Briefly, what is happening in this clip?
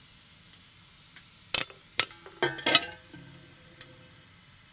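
Cooking in a pot on a gas stove: a spoon stirring and scraping against the pot and a stainless steel lid clinking as it is lifted and set down, over a faint sizzle of frying food.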